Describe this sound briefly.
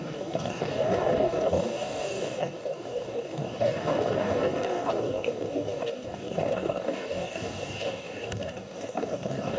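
Underwater sound of a scuba diver breathing through a regulator.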